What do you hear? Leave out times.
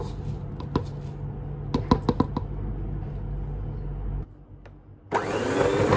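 Electric hand mixer beating cream cheese and sugar in a plastic bowl, a steady motor whine with the beaters churning.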